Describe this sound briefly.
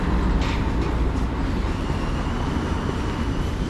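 Road traffic: vehicle engines and tyres making a steady low rumble.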